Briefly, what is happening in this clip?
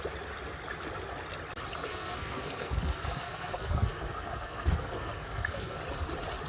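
Shallow stream running and trickling over rocks, a steady rush of water.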